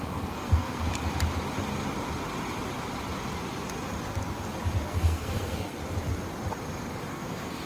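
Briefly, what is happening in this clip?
Steady outdoor background noise.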